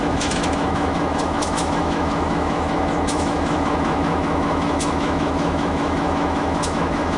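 Diesel-electric locomotive engine idling steadily close by, a low, even pulsing with a hum over it. A few sharp clicks are scattered through it.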